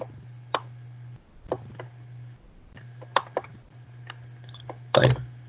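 Computer mouse clicks and keyboard taps, scattered and irregular, with a low steady hum underneath and one louder knock about four and a half seconds in.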